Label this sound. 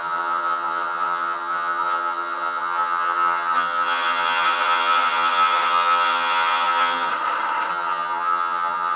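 drill press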